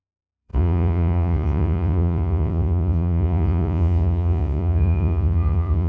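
Silent for the first moment, then a steady low rumble of a moving vehicle with road noise that starts abruptly and runs on evenly.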